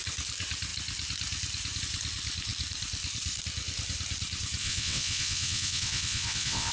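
Minced mutton frying on a hot iron tawa over a fire, sizzling as tomato pieces go in, under a low, fast, steady throb.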